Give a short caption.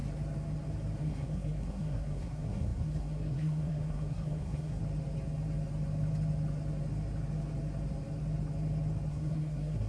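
Fishing boat's engine running steadily at trolling speed, a constant low hum with a few fainter steady higher tones over it.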